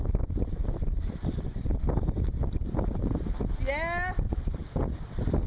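Wind buffeting the microphone, a steady low rumble throughout. About four seconds in, a person's short rising call is heard.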